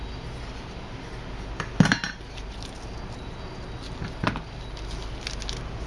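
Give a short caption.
Handling noise from unpacking an SSD kit: a blue metal 3.5-inch drive bracket and small plastic bags of mounting screws being picked up and set down.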